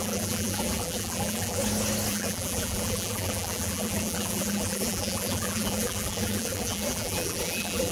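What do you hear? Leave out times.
Steady rush of running water with a low steady hum under it, and a few short, faint, high chirps now and then.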